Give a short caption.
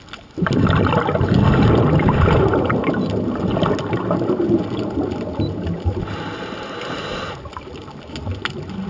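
Scuba diver breathing on a regulator, heard underwater.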